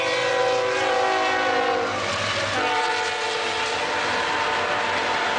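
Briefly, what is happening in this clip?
Diesel freight locomotive's air horn sounding a steady multi-note chord as it passes.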